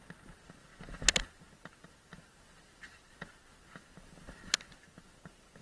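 Irregular clatter and rattling of a bike jolting over a rough dirt trail, with a sharp knock about a second in and another near five seconds.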